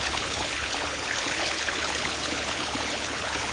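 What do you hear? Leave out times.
Shallow creek running over rocks, a steady rush of flowing water, with a few brief knocks.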